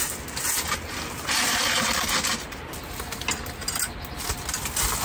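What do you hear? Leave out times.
Handling noises of camping gear being moved and set down: scattered light clicks and knocks.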